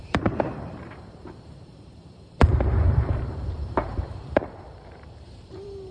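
Aerial fireworks shells bursting: a series of sharp booms and cracks, the loudest about two and a half seconds in, followed by a low rumble lasting about a second.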